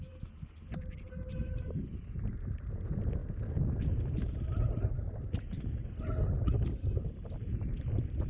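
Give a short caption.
Mountain bike running down a dirt trail: wind rumbling on the camera's microphone over the rattle of the bike and the rolling of the tyres.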